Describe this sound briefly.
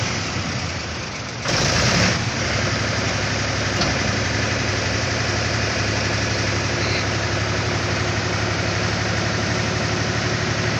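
Mahindra B275 DI tractor's diesel engine idling steadily.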